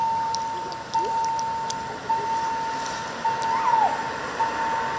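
Railway level-crossing warning bell ringing with the barriers down, one stroke about every second, each ringing on and fading before the next. It signals that the crossing is closed for an approaching train.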